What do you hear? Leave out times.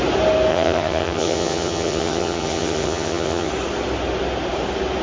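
R62A subway train standing in the station with its doors open, idling with a steady hum. A two-tone door chime (a high note.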